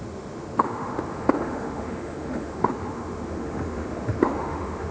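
Tennis ball struck by rackets in a rally, beginning with the serve: four sharp pops roughly a second to a second and a half apart, with fainter ticks between them, over the low murmur of an arena crowd.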